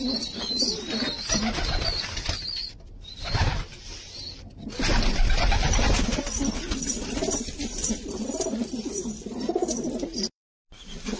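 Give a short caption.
A flock of domestic pigeons cooing together in a steady low murmur. A few sudden louder noises break through.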